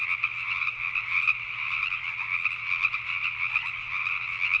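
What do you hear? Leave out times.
A dense chorus of Pacific tree frogs (Pacific chorus frogs), many males calling over one another without a break.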